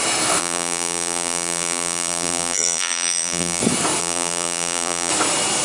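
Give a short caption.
Steady hiss of background noise.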